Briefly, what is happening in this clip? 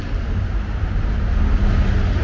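Street traffic on a wet road.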